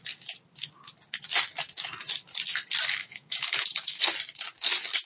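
Panini Select UFC trading-card pack being torn open by hand, its shiny wrapper ripping and crinkling in a run of irregular crackles that are loudest near the end.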